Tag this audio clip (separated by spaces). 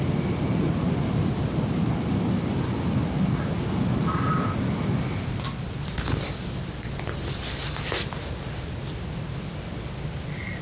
ambiance ambience ambient ambiente atmosphere city cuarentena cuarentine field-recording nature night noche silencio silent soundscape